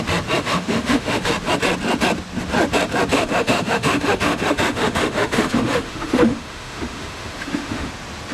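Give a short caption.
A curved hand pruning saw cutting through a thick green bamboo pole in fast back-and-forth strokes.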